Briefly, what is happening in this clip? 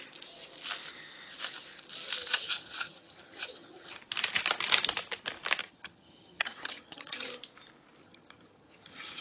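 Raw cabbage leaves being torn apart by hand: faint, crisp crackling rips coming in irregular bunches.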